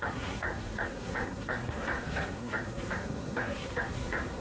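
A clock ticking steadily, about three ticks a second, over the faint steady hum of a refrigerator.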